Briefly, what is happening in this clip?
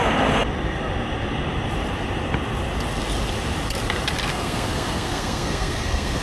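Dense crowd hubbub of a busy open-air market, many voices blending into a steady murmur.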